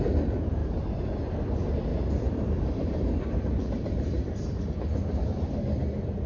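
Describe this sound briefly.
Freight cars of a long mixed freight train (tank cars, covered hoppers, centerbeam flatcars) rolling past.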